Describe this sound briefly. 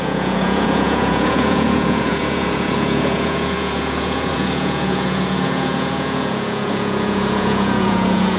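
Vintage Hoover 612 upright vacuum cleaner switched on, its motor spinning up quickly to a steady whine. It runs as it is pushed over a carpet strewn with grit and dirt.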